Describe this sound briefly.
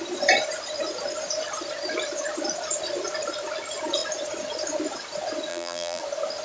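Pork belly with tomatoes and shrimp paste bubbling and sizzling in a pan, a fine steady crackle of frying sauce.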